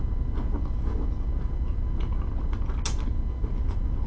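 Soft clicks and smacks of a person chewing food close to the microphone, scattered irregularly over a low steady hum, with one sharper click about three seconds in.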